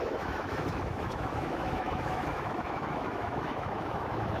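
Loud wind noise on the microphone while riding a Honda Supra X 125, its single-cylinder four-stroke engine running under it. No rattle comes from the headlight cowl, which has been padded with foam and double tape to stop its vibration.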